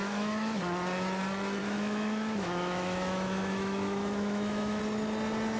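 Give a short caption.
Peugeot 208 T16 R5 rally car's turbocharged four-cylinder engine under hard acceleration.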